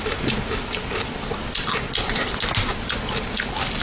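Small irregular clicks and smacks of a person eating at a table, chewing a mouthful and handling food, about a dozen in a few seconds, the sharpest just under two seconds in.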